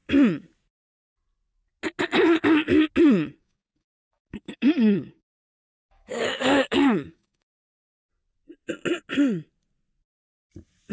Middle Age - Female - Clearing Throat
I drank a Coke before recording and the result was a lot of throat clearing during my narration. These are all real / genuine attempts at clearing my throat.
phlegm, clearing, throat, ahem, female, middle-age, smoker, mucous